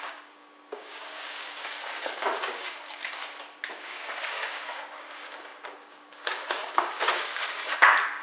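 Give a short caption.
Paper rustling and crinkling as a thick bundle of papers and receipts is handled and pulled out of a cardboard accordion file folder.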